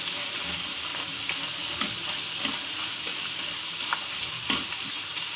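Raw banana chips deep-frying in olive oil, a steady high sizzle. A few short clicks of metal tongs against the pan are heard as the slices are moved about.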